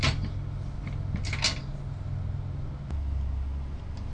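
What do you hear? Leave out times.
Foot-operated kick press, converted to a punch press, clunking down as its hole punch goes through boot leather onto a brass block.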